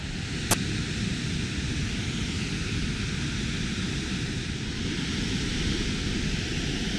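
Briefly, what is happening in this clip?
Steady, loud rushing of the Krimml Waterfalls, water crashing down into the pool and spray, a constant noise with no pitch.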